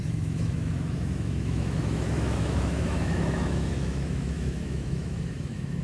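Low, steady engine rumble of a motor vehicle, swelling a little around the middle and easing off toward the end.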